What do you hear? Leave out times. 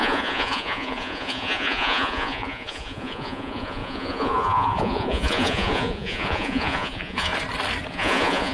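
Wind buffeting an action camera's microphone over the rush of mountain bike tyres rolling on a sandy dirt trail, with a few louder knocks and rattles as the bike goes over bumps.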